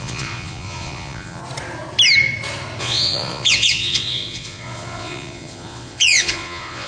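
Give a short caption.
White-eye (pleci) calls.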